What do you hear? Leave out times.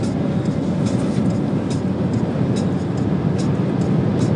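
Steady low road and engine rumble of a moving car, heard from inside the cabin, with a few brief faint voices now and then.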